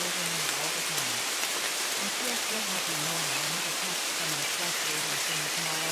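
Steady rain noise, with a faint, low voice speaking underneath it: subliminal affirmations mixed in quietly beneath the rain.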